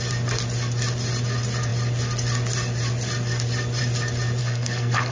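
Wooden spatula stirring small dried anchovies in an oiled frying pan: a dry, scratchy rustle with scattered light crackles, over a steady low hum.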